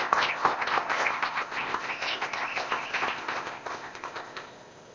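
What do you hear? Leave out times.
Audience applauding.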